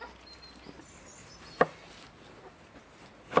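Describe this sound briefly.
Chef's knife chopping tomatoes against a wooden cutting board: four sharp, separate strikes at uneven spacing. Birds chirp faintly in between.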